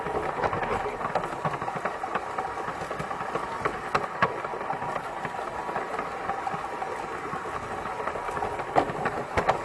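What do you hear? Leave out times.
Piko G-scale BR 80 model locomotive running on brass track, heard from on board the train: a steady whir of the electric motor and gears, with a rattle and scattered sharp clicks of wheels crossing rail joints.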